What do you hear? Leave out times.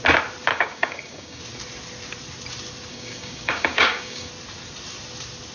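Metal fork clinking against a small glass bowl while stirring a dry crumb mixture.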